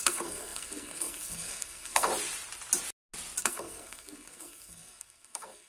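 Fried rice sizzling in a metal pan as it is stirred, with a steady hiss and several sharp scrapes of the stirring utensil against the pan. The sound cuts out briefly twice and fades away near the end.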